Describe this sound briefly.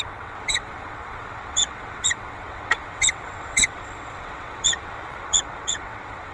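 Peregrine falcon giving a run of about twenty short, sharp chipping calls, singly and in quick pairs, during its courtship display.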